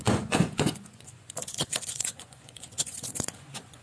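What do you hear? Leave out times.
Hand saw cutting a wooden beam in fast back-and-forth strokes. The strokes come in runs broken by short pauses.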